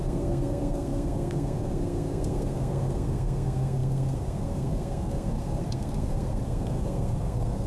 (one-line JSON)
{"title": "Warren Woods State Park, Red Arrow Highway, Sawyer, MI, USA - Train Drops", "date": "2015-02-07 15:16:00", "description": "Droplets from the partially unfrozen surface of the Galien River and low train calls in the distance.", "latitude": "41.84", "longitude": "-86.62", "altitude": "195", "timezone": "America/Detroit"}